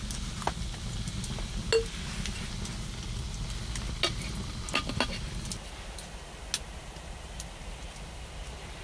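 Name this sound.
frying pan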